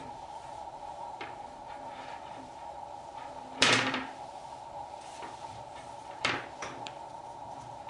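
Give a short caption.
Handling sounds from macrame knotting on a plastic hoop: five short knocks as the hoop and cord are moved and pulled against the table.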